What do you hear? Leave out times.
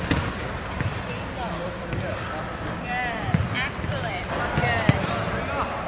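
Echoing sound of a large indoor ice rink.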